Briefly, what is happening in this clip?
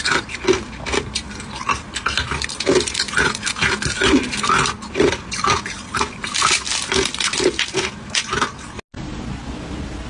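Ice being bitten and chewed, a fast run of sharp crisp cracks and crunches.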